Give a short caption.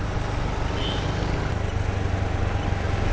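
Motor scooter riding along a street: steady engine and wind noise, heaviest in the low end, with road noise.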